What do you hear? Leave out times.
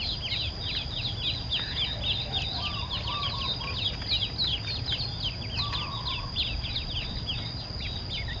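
Many newly hatched ducklings peeping nonstop, short falling peeps overlapping one another.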